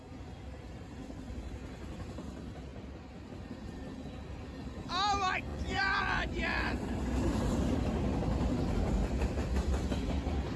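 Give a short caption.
Freight cars of a passing train, tank cars, covered hoppers and autoracks, rolling by at close range.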